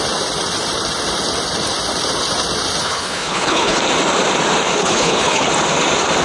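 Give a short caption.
Steady rush of flowing river water with some wind, its level stepping up or down abruptly a few times.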